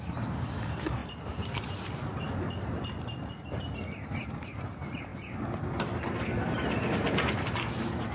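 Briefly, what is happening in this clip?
Footsteps on a concrete sidewalk, with irregular light steps over steady outdoor background noise.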